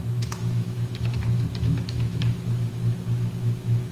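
Typing on a computer keyboard: a quick run of separate keystrokes over the first two and a half seconds, a pause, then more keystrokes near the end, over a steady low hum.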